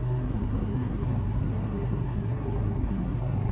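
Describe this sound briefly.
A motor vehicle's engine running steadily with a low hum, under road noise.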